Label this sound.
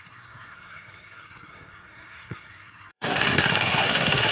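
tractor engine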